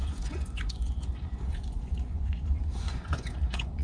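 A person biting into a soft, sugar-coated jam doughnut and chewing it, a run of small irregular wet clicks.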